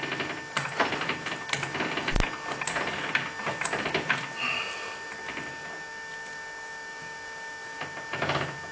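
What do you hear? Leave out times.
Clicks and scrapes of hands working at a stopped lathe's three-jaw chuck and the acrylic workpiece held in it, in irregular spells.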